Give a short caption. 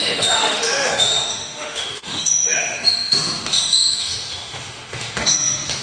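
A basketball bouncing and knocking on a hardwood gym floor during play, with repeated short high squeaks and players' voices calling out, echoing in a large hall.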